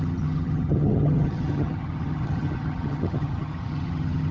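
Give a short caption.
Timberjack 230 skidder's Detroit Diesel engine idling steadily, with gusts of wind buffeting the microphone a few times.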